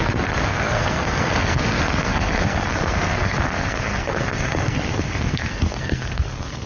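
Paper tissues rubbed and crumpled against the ears of a binaural microphone: a close, steady rustling dotted with small crinkles and clicks.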